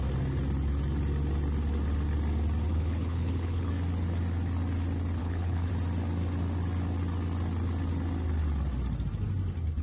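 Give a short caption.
Viking 130 aircraft engine, a Honda-based 1.5-litre four-cylinder, idling steadily with its cowling off.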